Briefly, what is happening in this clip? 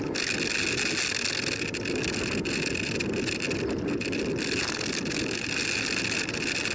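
Wind rushing over a bicycle-mounted camera's microphone, with the rumble of bicycle tyres rolling on a tarmac road: a loud, steady noise.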